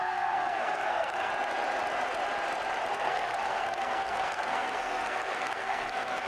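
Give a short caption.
Large football stadium crowd noise: a steady roar with voices shouting and chanting close by.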